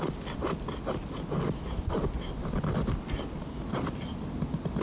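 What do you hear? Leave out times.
A blade splitting and shaving a stick of sap-rich pine by hand, the wood cracking and crunching in irregular snaps as the resinous inner wood is cut out for fire lighting.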